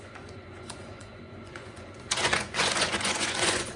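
Small bag rustling and crinkling as a wax melt is pulled out of it, a burst of about a second and a half past the middle, after faint handling clicks.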